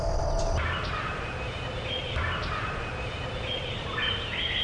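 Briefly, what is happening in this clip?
Osceola wild turkey gobbling several times.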